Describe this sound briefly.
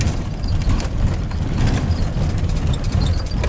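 Inside a bus driving along a gravel road: a steady low rumble from the engine and tyres, with frequent small rattles and knocks from the body.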